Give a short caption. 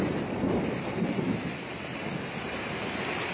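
Heavy rain of a hailstorm pouring down steadily, a dense hiss.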